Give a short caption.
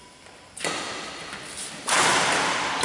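Badminton rackets hitting a shuttlecock in a rally: sharp pops that echo around a large hall.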